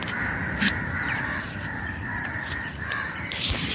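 Birds calling repeatedly over steady background noise, with a few sharp clicks, the loudest just before the end.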